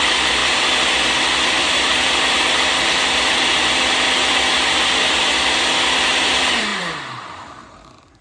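Countertop blender with a glass jar running steadily, churning a thick green smoothie made without water. About six and a half seconds in it is switched off and its motor hum slides down in pitch and fades as it spins down.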